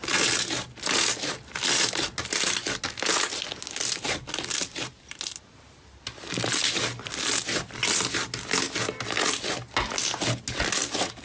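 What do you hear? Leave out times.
Hands pressing, squishing and stretching slime, making runs of quick crackling and popping clicks.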